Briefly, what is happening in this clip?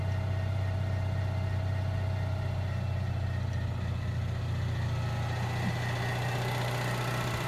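Citroën 2CV's 602cc air-cooled flat-twin engine on a cold start after two weeks standing: a few faint clicks.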